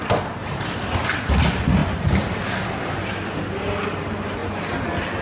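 Ice hockey play along the boards and glass close by: one sharp crack a moment in, then a few heavy thumps around two seconds in, over arena crowd chatter.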